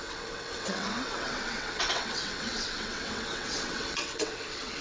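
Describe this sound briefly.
Stainless steel soup pot and a metal spoon clinking on a gas stove.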